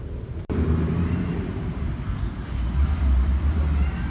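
Low engine rumble of a motor vehicle that comes in abruptly less than a second in, over a quieter outdoor background.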